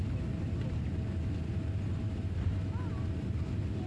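Airliner cabin noise during landing: a steady low rumble of jet engines and airflow heard from inside the cabin, with a faint steady whine running through it.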